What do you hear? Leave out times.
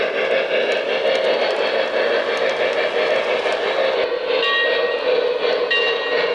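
Lionel O-gauge Strasburg #89 2-6-0 steam locomotive and passenger cars running on a model layout, with a steady rushing running noise.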